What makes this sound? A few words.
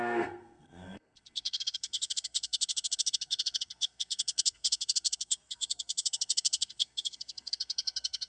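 cattle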